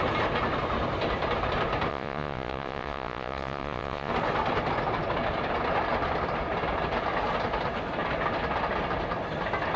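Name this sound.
steam train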